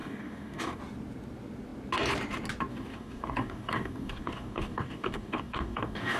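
Irregular sharp metallic clicks and taps, starting about one and a half seconds in, as an AR-15 barrel extension is worked by hand into the upper receiver, with handling rustle near the end.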